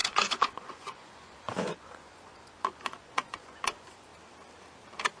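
Small clicks and ticks of a Torx bit driver and screws being worked on a plastic mower switch housing: a quick cluster of clicks at the start, a brief rustle, then single ticks every half second or so.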